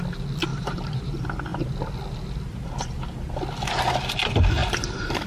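Small mouth and handling sounds of a person sipping a drink through a straw and chewing, over a low steady hum inside a car cabin. There is one dull thump with a short rustle about three-quarters of the way in.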